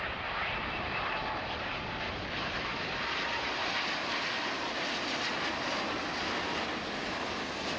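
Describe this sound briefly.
Jet airliner on final approach with its gear down, an Airbus A350-900 with Rolls-Royce Trent XWB engines, flying low overhead. Its engine noise carries tones that slide in pitch while it approaches.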